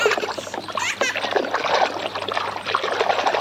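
Water splashing and sloshing in a small plastic wading pool as a hand swishes a plastic toy animal vigorously back and forth through it.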